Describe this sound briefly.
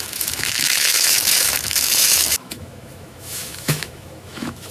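Slime being squeezed and kneaded by hand in a bowl: wet squishing with crackling and popping of trapped air, in a run of separate squeezes broken by brief pauses.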